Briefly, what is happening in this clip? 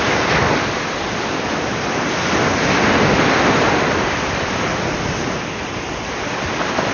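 Small waves breaking and washing up on a sandy beach.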